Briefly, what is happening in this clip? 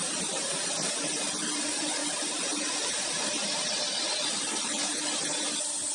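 Twin-spindle CNC router (ACCTEK AKM1325-2) running both spindles and routing into a wood board.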